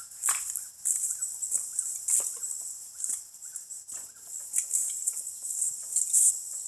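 Scattered metal clinks and taps of an adjustable wrench on the bolts holding the fuel tank to a garden tractor's single-cylinder engine, the sharpest about half a second in. Faint short chirps repeat in the background.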